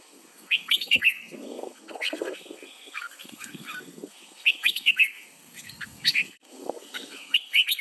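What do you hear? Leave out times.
Caged red-whiskered bulbul singing.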